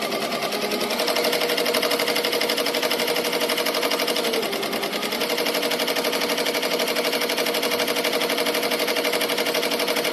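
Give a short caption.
Ricoma multi-needle embroidery machine stitching at speed: a fast, steady clatter of the needles with a running motor tone that shifts pitch a few times as the stitching speed changes.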